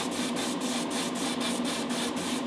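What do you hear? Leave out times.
Airbrush spraying primer with a steady hiss over a constant motor hum, with fast scattered ticking throughout.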